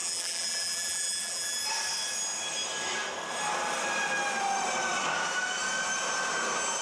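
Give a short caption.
RIDGID chop saw running and cutting through a sheet-metal hydronic baseboard enclosure with the louver left in place: a steady motor whine with the rasp of the blade in the metal.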